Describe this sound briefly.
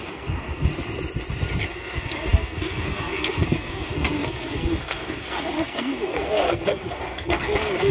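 Wet concrete being spread and smoothed by hand with a long-handled float and a hoe, giving scraping and sloshing with scattered knocks. Indistinct voices and wind on the microphone are mixed in.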